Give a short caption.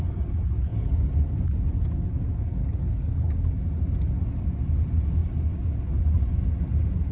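Steady low rumble of tyres and suspension on a dirt road, heard from inside the cabin of a Rivian R1T electric pickup, with no engine note.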